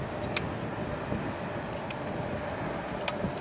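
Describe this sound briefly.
Wind buffeting the microphone in gusts, over a faint steady engine hum.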